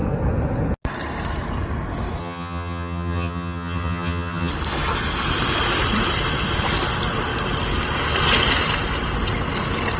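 Steady outdoor rushing noise of wind on the microphone and shallow seawater washing over the reef flat at low tide, cut off for a moment about a second in, with a single sharp click in the middle.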